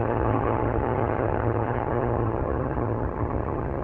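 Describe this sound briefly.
Jet engines of a Boeing 757 airliner on final approach and landing: a steady rumble with a high whine that slowly falls in pitch as the plane passes. The rumble eases a little after touchdown as it rolls out.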